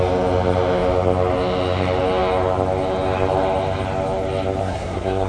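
Two DLE 111cc twin-cylinder two-stroke gasoline engines of a giant-scale radio-control F7F-3 Tigercat model, turning 25x10 three-bladed props, running steadily in flight with a slow regular pulsing. The sound fades gradually as the plane moves away.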